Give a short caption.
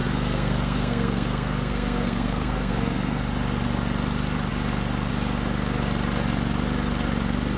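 Toro stand-on mower's engine running steadily as the machine is driven.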